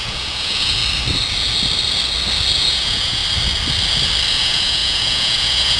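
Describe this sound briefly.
Southern Railway 4501 steam locomotive hissing steam as it drifts slowly toward the listener.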